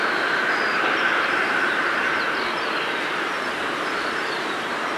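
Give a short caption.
Steady noise of distant jet aircraft around the airport, swelling and easing slowly, with faint high chirps over it.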